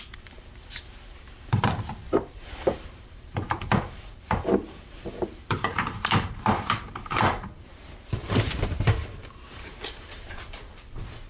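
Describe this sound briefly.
Kitchen clatter.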